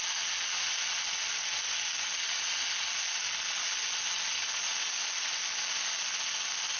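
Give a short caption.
Steady hiss of an air jet from a nozzle blowing over a wet glass radio valve, drying it after cleaning.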